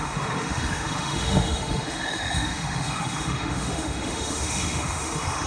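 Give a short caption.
Dense road traffic of motorcycles, auto-rickshaws and cars, a steady engine rumble and tyre noise.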